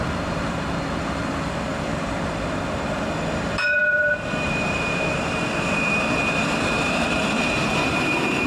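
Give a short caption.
Alstom Citadis low-floor tram running past on street track.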